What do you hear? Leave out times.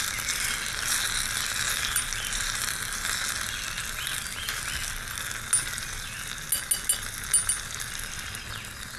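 Chopped tomatoes sizzling as they fry in a tiny metal cooking pot, stirred with a small spoon.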